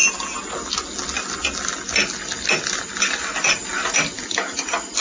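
Light ticking, about two ticks a second, over a faint steady hiss.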